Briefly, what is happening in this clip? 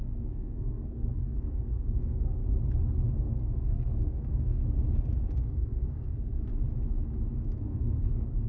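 Steady low rumble of a Dacia car's engine and tyres heard from inside the cabin while driving on the road.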